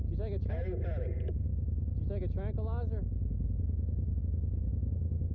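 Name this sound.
UTV engine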